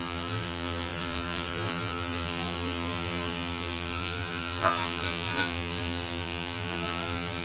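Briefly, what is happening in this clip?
Hot ghee sizzling steadily in a kadhai as fried cutlets are lifted out with a wire skimmer.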